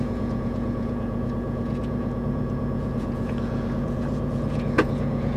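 Steady machinery hum inside a tool truck, with one sharp click about four and a half seconds in.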